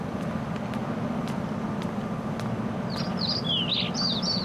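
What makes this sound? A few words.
bird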